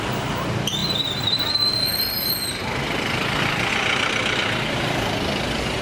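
Motorbikes and an SUV passing on a city street. A high, slightly rising squeal starts about half a second in and lasts about two seconds.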